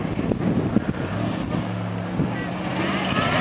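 Engine of a modified 4x4 rock crawler running under load as it crawls the course, a steady low hum that grows louder toward the end as it comes closer.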